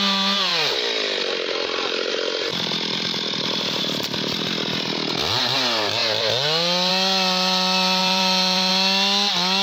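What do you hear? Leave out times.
STIHL chainsaw cutting teak wood. It is held at full throttle.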